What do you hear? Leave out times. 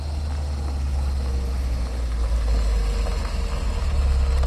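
Crickets chirping steadily.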